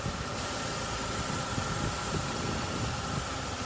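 1998 Jeep Wrangler's 2.5-litre four-cylinder engine idling steadily, heard over the open engine bay, with a thin steady whine above the rumble.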